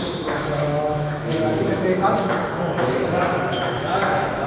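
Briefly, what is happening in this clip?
Table tennis rally: the plastic ball clicks sharply off the bats and the table in quick alternation, each hit with a short high ping.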